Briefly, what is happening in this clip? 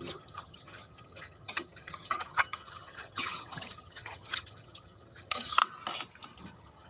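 Metal cookware and utensils clinking and knocking against an aluminium pot and metal bowls while a pot of chicken curry is handled and stirred.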